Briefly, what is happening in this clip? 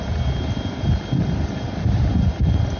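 Wind buffeting the microphone.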